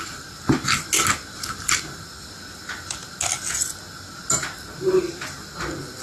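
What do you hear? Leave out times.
Knife and fork clicking, tapping and scraping against a plate while cutting through a baked egg-stuffed tomato: scattered sharp clicks.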